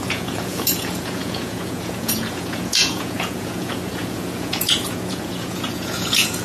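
Metal chopsticks clicking against a plate and a small sauce bowl: about five short, sharp clicks spaced a second or two apart, the loudest a little past two and a half seconds in, over a faint steady hum.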